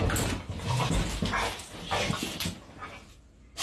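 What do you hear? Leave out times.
Two Dalmatians play-fighting, whining and yipping in quick, irregular bursts.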